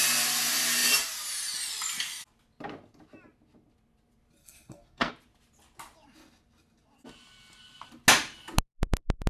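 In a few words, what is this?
power saw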